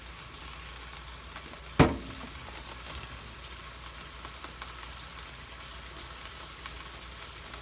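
Vegetables frying in oil in a frying pan, a steady sizzle. About one and a half seconds in there is one sharp metallic knock with a short ring: an aluminium drinks can set down on the stainless-steel counter.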